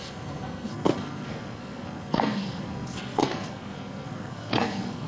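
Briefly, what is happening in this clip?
Tennis rally on a grass court.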